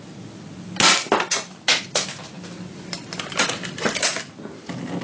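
A single sharp shot from a .22 air rifle fired at a hard disk drive about half a second in, followed by a string of about eight lighter clicks and knocks over the next three seconds.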